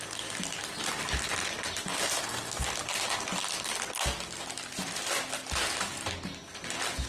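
White paper wrapping crinkling and tearing in a steady stream of crackles as a package is unwrapped by hand.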